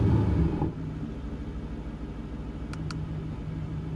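Aston Martin DB11's 4.0-litre twin-turbocharged V8 coming off its start-up rev flare in the first second, then settling into a steady idle.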